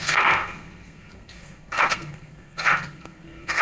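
Kitchen knife chopping potato and carrot on a wooden cutting board: four sharp knocks of the blade against the board, roughly a second apart.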